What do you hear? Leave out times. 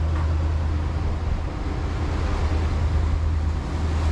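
Fishing boat's engine running steadily under way, a low hum beneath the rush of wind and churning wake water.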